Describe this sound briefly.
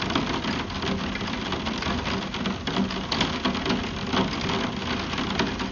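Moderate summer rain falling steadily on a roof window, a dense, even run of small drop ticks with no thunder.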